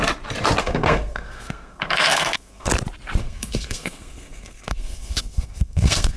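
Sharp clicks, clacks and knocks of airsoft gun parts being handled as a folding stock is fitted to the rear of a BRN-180S-style upper receiver, with a longer scraping rattle about two seconds in.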